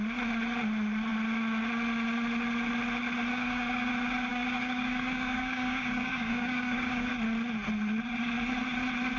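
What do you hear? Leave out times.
85 cc crosskart's two-stroke single-cylinder engine held at high revs, flat out in top gear: a steady high buzz that sags briefly a few times before picking up again.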